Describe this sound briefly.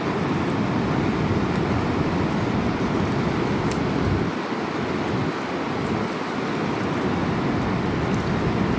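Steady rushing roar of the upper Niagara River rapids, with wind buffeting the microphone and making the low rumble come and go.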